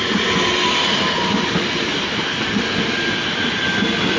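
DB Regio ET 442 Talent 2 electric multiple unit passing, with a steady rolling rush and a faint electric whine. Its wheels knock over the rail joints in pairs about every second and a quarter.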